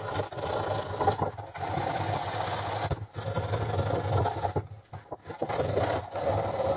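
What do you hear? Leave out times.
Sandpaper rubbed back and forth over a small painted metal tin, scuffing off its red paint. There are long stretches of steady scraping.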